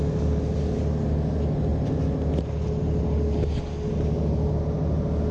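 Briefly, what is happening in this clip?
Fishing boat's inboard engine running at speed, a steady low drone with a constant whine, over the rush of water from the wake.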